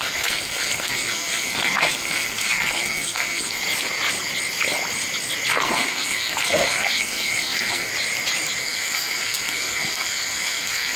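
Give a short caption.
Night chorus of frogs and insects: steady, finely pulsing high-pitched calls throughout.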